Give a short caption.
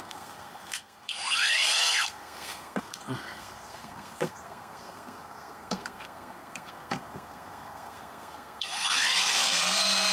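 HOTO 12V brushless cordless drill running in short bursts into wood for a pilot hole, its motor whine rising as it spins up. There are handling clicks between the bursts.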